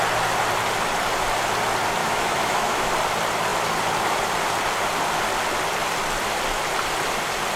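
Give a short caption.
Steady rush of flowing river water, an even hiss with no break.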